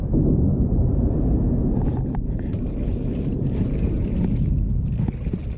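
Steady heavy rumble of road traffic crossing the bridge overhead, heard from underneath. From about two seconds in, rubbing and scraping of a hand handling the camera.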